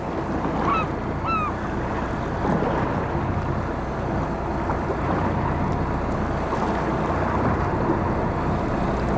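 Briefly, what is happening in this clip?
Boat engine running steadily under wind and sea noise on deck.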